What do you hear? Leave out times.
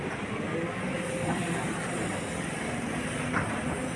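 SANY hydraulic excavator's diesel engine and hydraulics running steadily, heard from the operator's cab, while the bucket digs into blasted rock and dumps it into a dump truck's steel body. Three bursts of rock clatter stand out.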